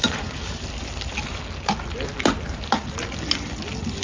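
Food frying and sizzling in a pot while it is stirred, with a utensil knocking sharply against the pot about five times, loudest about two and a half seconds in.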